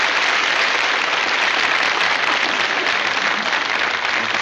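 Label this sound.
audience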